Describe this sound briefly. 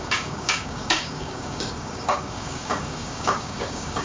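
Garlic and onion going into hot cooking oil in a pan.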